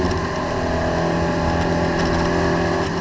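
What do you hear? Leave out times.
Citroën AX GTI's four-cylinder engine pulling hard on track, heard from inside the cabin, its note creeping up in pitch.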